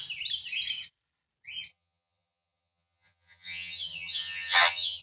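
Bird chirping: a run of rapid, repeated high chirps that stops about a second in, and another from about three and a half seconds in, ending in a loud falling whistle.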